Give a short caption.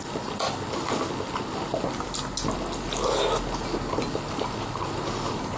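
A person eating cream stew from a porcelain bowl with chopsticks: quiet chewing and small mouth clicks.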